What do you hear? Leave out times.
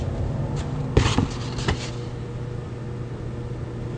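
Sheets of stiff coffee-dyed paper being handled and turned over, giving short scattered rustles and crinkles, over a steady low hum.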